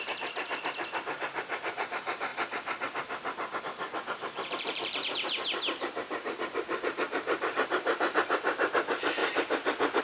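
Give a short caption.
Steam locomotive 2705's exhaust chuffing in a quick, even rhythm as it approaches, growing steadily louder.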